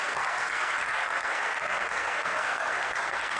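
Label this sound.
applause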